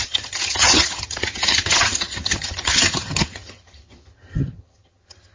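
Foil trading-card pack being torn open and crinkled, a dense crackle that lasts about three and a half seconds, followed by one short low thump.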